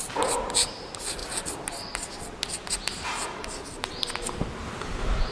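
Chalk writing on a blackboard: scratchy strokes with sharp tapping clicks and a few short high squeaks.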